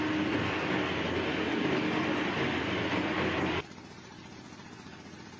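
A mini excavator's engine running loudly and steadily, cutting off abruptly about three and a half seconds in and leaving only a faint steady background.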